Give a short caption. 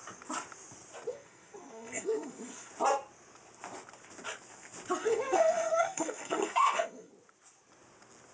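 Small Boston terrier mix dog barking in excited play while chasing a laser pointer dot.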